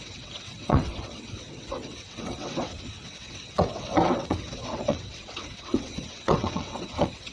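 Eating noises at a table: three sharp knocks, about a half, three and a half and six seconds in, with softer clicks and rustling between, as a utensil meets the plate or bowl.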